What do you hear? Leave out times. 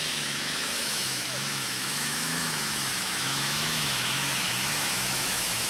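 Modified pulling tractor with 54.9 litres of engine displacement running flat out as it drags the weight-transfer sled down the track: a loud, continuous engine roar whose pitch wavers up and down.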